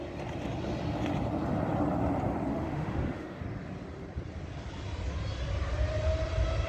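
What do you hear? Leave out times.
Jet engines of a Boeing 787-8 airliner running as it taxis past, growing louder.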